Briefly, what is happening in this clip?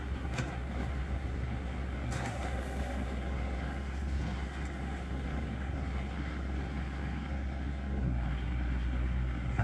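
Komatsu PC20-7 mini excavator's small diesel engine running steadily while the operator works the hydraulic boom and bucket.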